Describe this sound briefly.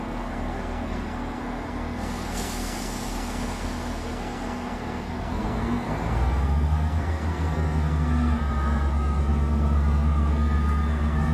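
A Class 159 diesel multiple unit's underfloor diesel engines idle.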